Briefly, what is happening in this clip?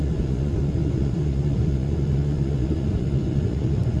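Cabin noise inside a Boeing 777-300ER on final approach.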